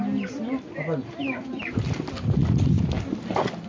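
A chicken clucking several short times over low murmuring voices, with the voices growing louder in the second half.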